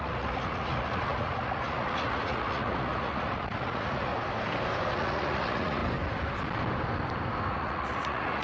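Steady rumble and hiss of road traffic on the highway overpass overhead, with a few faint clicks near the end.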